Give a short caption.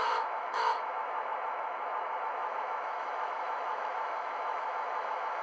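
Recorded Blue Pullman diesel engine sound from a model's DCC sound decoder, played through small megabass speakers, running steadily at idle.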